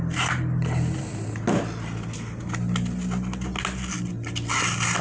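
A blade cutting and fingers tearing at the tough paper wrapper of a sealed football card set, with crinkling and a few sharp clicks, the loudest about one and three-quarter seconds in, over a steady low hum.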